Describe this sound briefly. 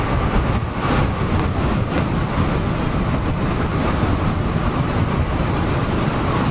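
Steady rush of wind on the microphone and tyre noise from an e-bike riding along a road at moderate speed, with a faint steady whine running underneath.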